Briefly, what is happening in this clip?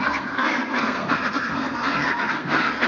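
A large flock of domestic ducks quacking continuously, many calls overlapping at once.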